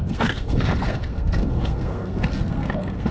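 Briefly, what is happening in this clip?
Wind buffeting the microphone on an open boat, a steady low rumble, with scattered knocks and clatter from handling gear on the deck.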